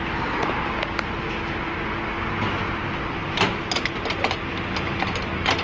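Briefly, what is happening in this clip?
City street traffic with a car engine running steadily.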